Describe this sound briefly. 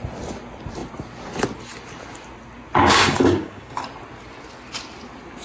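Knife working on a lynx hide over a fleshing board: quiet scraping and small clicks as the hide is cut and handled around the head and ears.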